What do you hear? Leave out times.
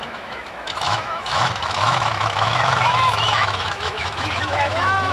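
Mega truck's engine idling steadily before its run.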